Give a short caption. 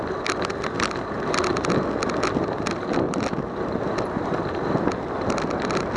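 A bicycle rolling on city pavement, recorded from a camera mounted on the bike: steady tyre and wind rumble with frequent sharp clicks and rattles as it rides over bumps.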